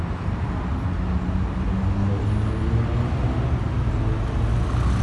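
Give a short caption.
City street traffic: car engines running and vehicles passing.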